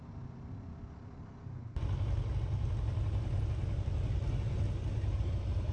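Kawasaki Ninja 650R's parallel-twin engine running with wind noise on the rider's camera while riding. About two seconds in, the sound cuts abruptly to a louder, deeper, steady rumble.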